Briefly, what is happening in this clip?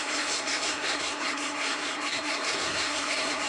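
Paper napkin rubbed briskly back and forth over the bare bottom of a cast-iron skillet, working a thin coat of linseed oil into the iron to season it. A steady low hum runs underneath.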